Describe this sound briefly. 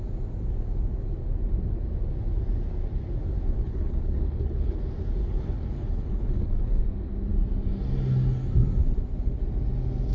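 Car driving on a city road: a steady low rumble of engine and tyre noise, with a few brief swells and faint hisses.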